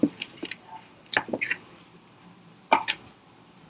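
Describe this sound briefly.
Stiff paper pages of a handmade pop-up book being flipped by hand: short papery slaps and rustles.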